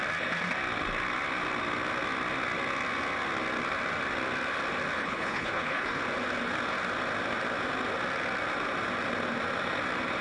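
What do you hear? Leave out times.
Off-road vehicle's engine heard from an onboard camera, running hard across sand with a rush of wind noise.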